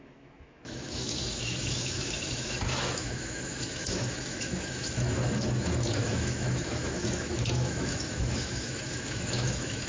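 Tap water running and splashing onto wasabi leaves in a stainless-steel mesh colander in a metal sink, as a hand rinses the leaves. The water starts about half a second in and cuts off abruptly near the end, with three brief louder hits along the way.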